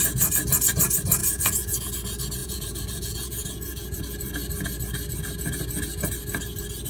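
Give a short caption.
A CPM 3V steel knife blade being stroked rapidly back and forth on a Shapton Pro whetstone, a steady gritty scraping.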